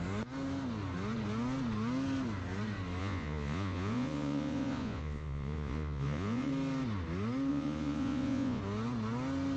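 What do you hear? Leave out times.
Snowmobile engine revving while riding through deep powder, the pitch repeatedly dropping and climbing as the throttle is let off and opened again.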